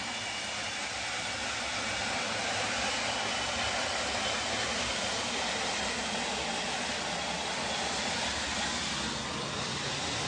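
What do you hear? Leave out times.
Concorde's Olympus 593 turbojet engine running on a ground test.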